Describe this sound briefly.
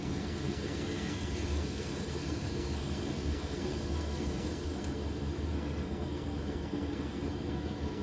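Puri deep-frying in hot oil in a small pan, sizzling with faint crackles, over a steady low rumble.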